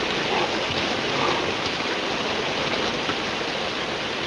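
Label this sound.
sobbing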